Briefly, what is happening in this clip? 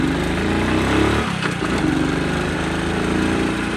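Step-through moped's small engine catching with a click, idling with a fast, even putter.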